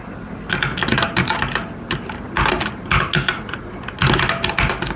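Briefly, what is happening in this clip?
Typing on a computer keyboard: runs of rapid key clicks broken by short pauses.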